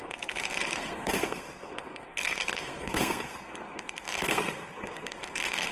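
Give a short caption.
A 64-shot, 30 mm angled garden fireworks cake firing shot after shot.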